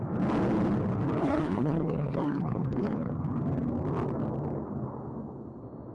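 Fighter jet noise from an F-22 Raptor's engines in afterburner: a loud, dense rumble with crackling. About five seconds in, the sound drops in level and turns duller as the treble falls away.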